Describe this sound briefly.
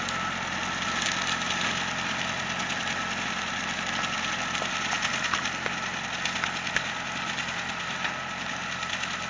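Three-cylinder Yanmar diesel of a 1977 John Deere 950 tractor running with a bush hog rotary mower hitched behind.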